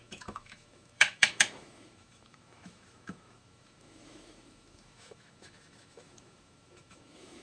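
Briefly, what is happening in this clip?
Small handling sounds at a painting table.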